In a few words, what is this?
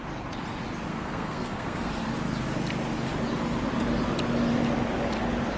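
vehicle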